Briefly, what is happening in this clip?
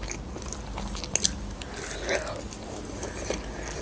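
Eating sounds of a syrnik (cottage-cheese pancake) dipped in thick yogurt being bitten and chewed, with scattered small mouth clicks.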